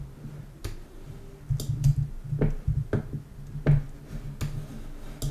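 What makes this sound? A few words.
computer mouse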